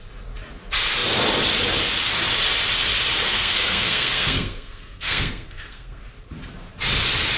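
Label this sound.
spray gun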